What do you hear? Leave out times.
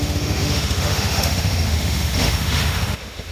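Quad-bike (ATV) engines running and revving, the pitch rising and falling as the throttle opens and closes, with abrupt changes in sound where separate riding clips are cut together.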